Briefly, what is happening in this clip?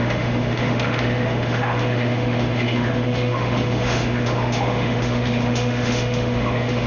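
Aquarium filter running.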